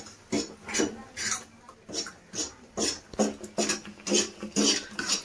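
A steel spoon stirring and scraping around a frying pan of bubbling jaggery syrup, in repeated short scrapes about two a second.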